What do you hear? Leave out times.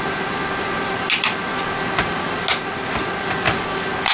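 A string of sharp clicks and snaps as the 3rd-generation iPod's case, steel back and plastic front, is pressed shut.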